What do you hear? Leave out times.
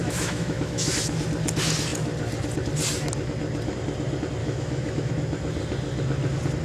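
An engine running steadily with a low, even hum, with short crunching or hissing noises now and then.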